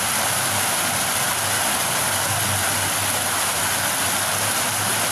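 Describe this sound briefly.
Steady rush of river water swirling over rocks at the mouth of a culvert and spilling down a small cascade.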